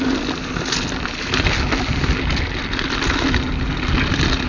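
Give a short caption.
Wind buffeting the microphone with a steady low rumble, broken by scattered sharp clicks and knocks.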